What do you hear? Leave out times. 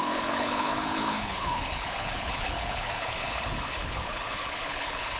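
K-Lion Santa 200 quad bike's engine pulling away.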